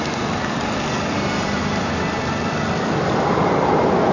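Steady road traffic on a city street, with a vehicle passing that grows louder near the end.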